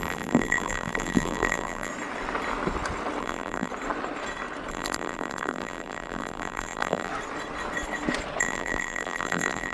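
Mountain bike rolling along a dirt singletrack: a steady rush of tyre and wind noise with frequent small rattles and knocks from the bike over the bumps.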